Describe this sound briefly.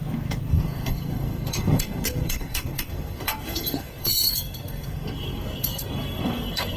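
Metal spanner clinking and scraping against the lower tappet cover of a Splendor Plus engine's cylinder head as the cover is worked loose.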